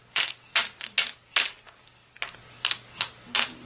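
Toy blocks knocking together as a baby handles them: a series of sharp, irregular clacks, about two a second.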